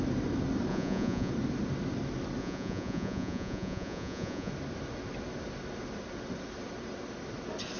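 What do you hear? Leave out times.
Low, steady road and engine rumble inside a moving car in city traffic, easing off late on as the car slows in a queue of traffic.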